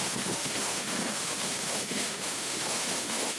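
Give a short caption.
A sled sliding down a snowy hill: a loud, continuous scraping hiss of the sled over crusty snow and grass, mixed with wind rushing past the microphone.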